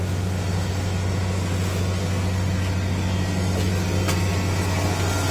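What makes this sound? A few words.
machinery hum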